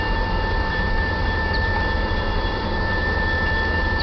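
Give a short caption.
Railroad grade-crossing warning bell ringing faintly, heard as one constant high tone over a low rumble.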